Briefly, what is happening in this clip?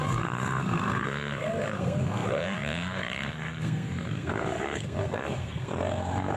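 Several motocross dirt bikes racing, their engines revving up and down at once, with pitches rising and falling and overlapping throughout.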